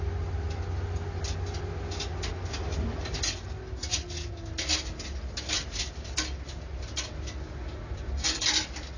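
A motor vehicle's engine running with a steady low rumble, with irregular sharp clicks and knocks over it.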